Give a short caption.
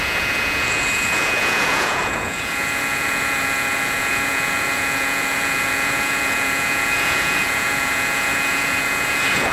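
Electric brushless motor (Propdrive 2836, 2200 kv) and propeller of a Bixler foam plane in cruise, heard from an onboard camera: a steady high whine over rushing air noise.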